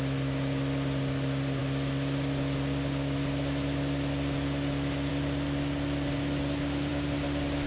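Boat's outboard motor running at a steady speed while the boat moves, a constant hum with no change in pitch.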